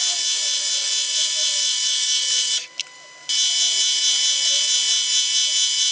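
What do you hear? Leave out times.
Milling machine spindle running with a steady high whine while a small twist drill, about 2.5 mm, bores holes in the model chassis's front cross member.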